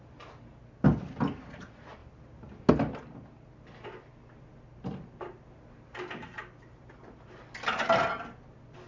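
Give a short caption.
Scattered knocks and clatter of plastic parts being handled.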